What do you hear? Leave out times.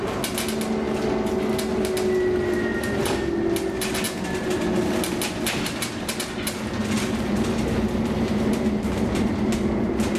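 Cabin of a moving 2015 Proterra Catalyst battery-electric bus.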